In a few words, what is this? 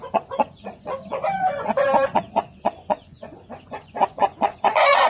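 rooster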